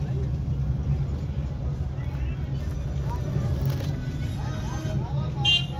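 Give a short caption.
Car cabin rumble while driving through street traffic.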